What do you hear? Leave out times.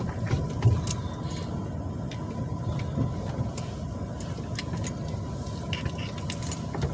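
Steady road and engine noise inside a moving vehicle's cabin, with light clicks and rattles.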